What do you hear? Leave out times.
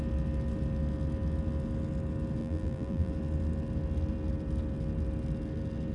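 Airliner jet engines heard from inside the cabin, spooling up to takeoff thrust.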